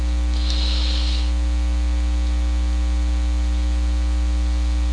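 Steady electrical mains hum with a faint hiss under it, with a brief soft hiss about a second in.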